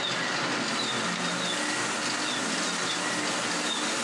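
Screw-press manure dewatering machine running steadily, its motor driving the screw as it presses water out of cow dung. A faint high chirp recurs about twice a second over the steady machine noise.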